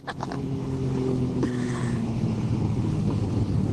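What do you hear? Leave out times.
Kawasaki Z750's inline-four with a 4-into-1 exhaust, ridden under way.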